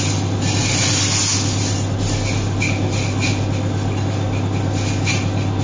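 Cornflakes rustling and crackling as hands press a breaded vegetable ball into a bowl of them: a rustle in the first second and a half, then a few scattered crackles, over a steady low hum.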